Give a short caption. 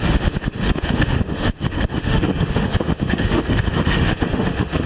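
Storm wind buffeting the microphone in uneven gusts, with heavy seas breaking and rushing past a sailing yacht.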